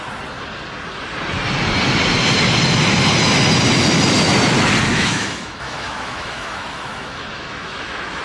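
Turbofan engines of an Antonov An-225 running loud during its landing roll, with a thin high whine over a dense noise. About five and a half seconds in, the sound drops to a quieter, steady jet engine noise.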